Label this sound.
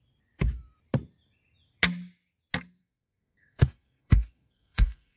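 garden hoe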